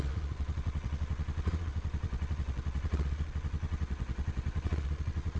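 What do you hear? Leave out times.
Motorcycle running on the move, with a heavy steady low rumble throughout.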